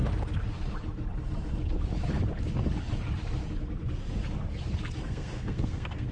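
Wind buffeting the microphone on a small boat at sea, a dense low rumble with a faint steady hum underneath and scattered light clicks and knocks.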